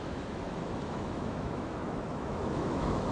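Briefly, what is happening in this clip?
Ocean surf breaking and washing up a sandy beach.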